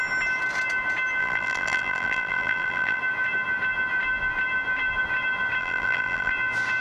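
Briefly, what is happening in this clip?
Railroad grade-crossing warning bell ringing continuously in a fast, even, repeating ding, the signal that the crossing is activated and the gates are coming down for an approaching train.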